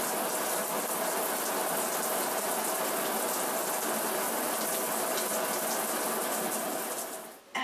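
Shower running behind a closed curtain: a steady spray of water that stops suddenly near the end.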